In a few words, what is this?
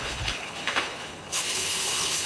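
spray can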